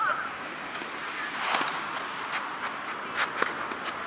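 Tennis rally: several sharp knocks of rackets striking the ball at uneven intervals, over rushing wind noise that sets in about one and a half seconds in. A short chirp sounds right at the start.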